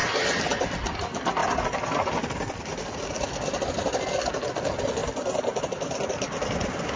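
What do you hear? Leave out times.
Longboard wheels rolling over brick paving: a steady rumble with a fast, even clatter from the joints.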